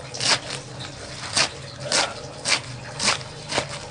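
Kitchen knife chopping leafy greens directly on a metal tray. Steady crisp cuts come roughly every half second.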